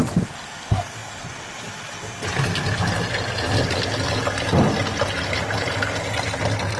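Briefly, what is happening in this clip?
Hot tap water running through an HRV heat exchanger core in a stainless steel utility sink as it is rinsed clean, with a few knocks from handling the core.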